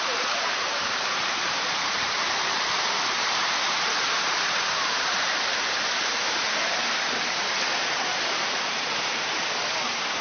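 Large public fountain's jets splashing and pouring into its stone basin, a steady rushing hiss of falling water.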